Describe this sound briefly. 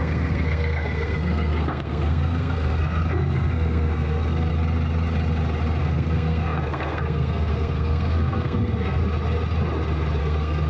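Heavy diesel engines of an excavator and dump trucks running at work.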